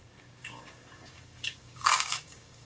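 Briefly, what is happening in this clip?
Toasted garlic bread being chewed close to the microphone: a few short, crisp crunches.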